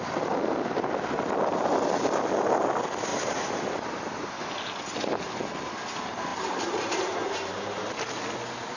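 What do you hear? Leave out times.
Street traffic at a junction: trolleybuses and cars passing, mainly tyre and road noise with wind on the microphone.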